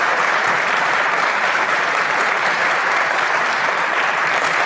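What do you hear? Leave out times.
Steady applause from members of parliament in the assembly chamber, greeting a speaker walking to the rostrum.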